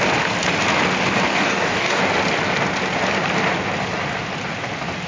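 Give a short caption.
Heavy thunderstorm rain falling: a steady, dense hiss with scattered sharp drop taps.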